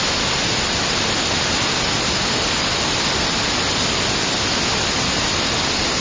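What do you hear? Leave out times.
CNC lathe cutting grip rings and square grooves into a dart barrel: a loud, steady hiss of machining with the spindle running.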